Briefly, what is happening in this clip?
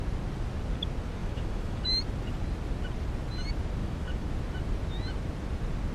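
Killdeer calling.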